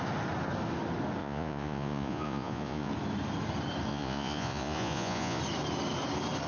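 Street traffic noise with a car engine running and pulling away, its note slowly rising in the second half.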